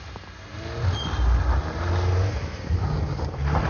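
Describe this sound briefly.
Kia Sportage SUV engine revving as it drives through deep snow toward the camera, its tyres churning and throwing up snow.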